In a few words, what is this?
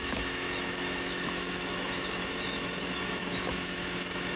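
insects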